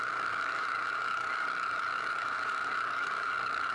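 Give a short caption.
BMW R1200GS Adventure's flat-twin engine running steadily at road speed under a constant high drone.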